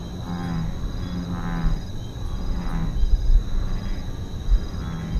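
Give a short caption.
Night ambience of crickets chirping in a steady, even rhythm over a thin high tone.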